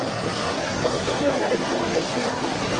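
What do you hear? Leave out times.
Steady din of many voices talking and calling out at once in a large hall, with no single voice standing out.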